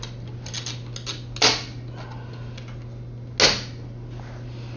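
Plastic roller assembly being snapped onto the side of a wire dishwasher upper rack: a few light clicks of plastic against wire, then two sharp snaps about two seconds apart as it locks into place.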